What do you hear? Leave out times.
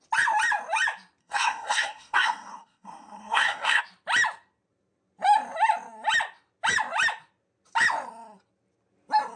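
Young miniature pinscher barking repeatedly at a piggy bank, sharp barks in quick groups of two or three with short pauses between.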